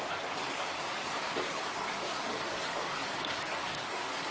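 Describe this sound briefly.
Aquarium water running: a steady trickling and splashing with scattered small droplet ticks.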